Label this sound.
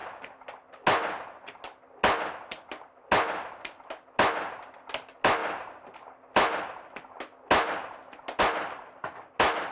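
pistol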